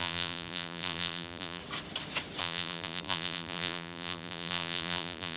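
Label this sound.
paintbrush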